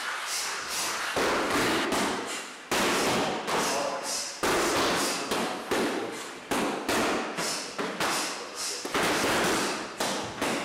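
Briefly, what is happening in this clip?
Boxing gloves striking focus pads in quick, repeated punches.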